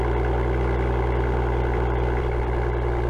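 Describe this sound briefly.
BMW M2's N55 turbocharged inline-six idling through its M Performance exhaust.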